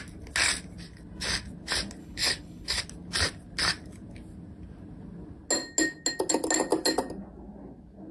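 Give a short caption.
A kitchen knife scores eggplant slices on a wooden cutting board with light, regular taps.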